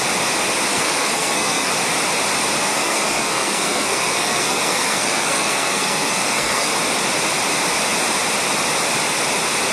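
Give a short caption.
Shallow mountain river running over a gravel bed, a steady rush of water.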